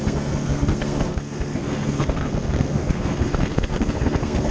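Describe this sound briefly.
Suzuki DF20A four-stroke outboard motor running steadily at cruising speed, pushing a small aluminium boat, with wind buffeting the microphone.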